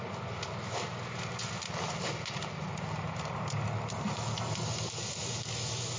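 Charcoal fire crackling with scattered sharp pops in an open ceramic kamado grill. About three and a half seconds in, a thick bone-in rib steak is laid on the hot grate and a sizzling hiss builds.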